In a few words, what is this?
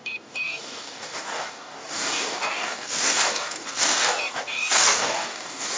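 beeper collar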